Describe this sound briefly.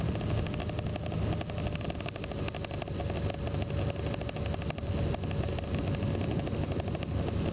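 Motorcycle engine running steadily at cruising speed, mixed with wind rushing over the microphone.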